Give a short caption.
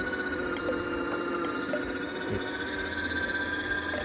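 Мастерица (Masteritsa) kitchen machine's electric meat-grinder motor running under load while grinding meat: a steady whine whose pitch sags several times and recovers. The motor is straining a little under the meat but copes.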